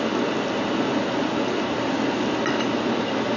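A table knife sawing through the crisp fried breading of a chicken cutlet, a steady crackling crunch. About two and a half seconds in, one sharp clink of metal on the china plate.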